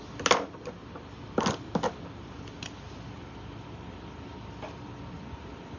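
Air conditioner running steadily in the room, with a few sharp clicks and taps from markers being picked up and handled, the loudest about a second and one and a half seconds in.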